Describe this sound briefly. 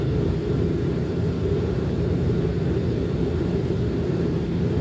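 Steady drone of a turboprop airliner's engines and propellers heard from inside the cabin: a deep hum with a few steady low tones.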